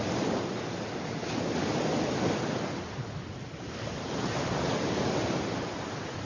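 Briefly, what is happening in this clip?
Small waves breaking and washing up a sandy shore.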